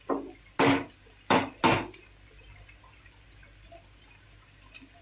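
Metal spatula knocking against a frying pan while stirring a thick masala: four sharp clicks within about two seconds, the first one faint.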